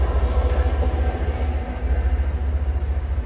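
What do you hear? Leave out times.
MBTA commuter rail train pulling out past the platform.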